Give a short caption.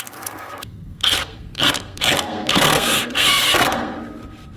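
Kobalt 24-volt cordless drill boring pilot holes through a steel framing hanger into a lumber board.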